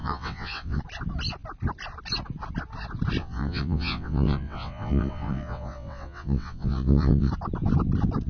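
Caged chukar partridge calling: a rapid, continuing series of short, harsh clucking notes.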